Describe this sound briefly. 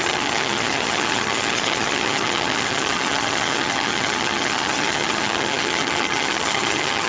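Mahindra farm tractor's diesel engine idling steadily close by.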